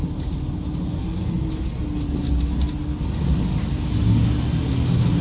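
Setsugekka ET122-1000 series diesel railcar running, heard from inside the passenger cabin: a steady low rumble of engine and wheels on rail with a held hum, growing a little louder about halfway through.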